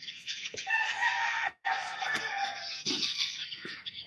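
Many small aviary finches chirping and chattering together, with a rooster crowing over them for about a second and a half, starting about a second in.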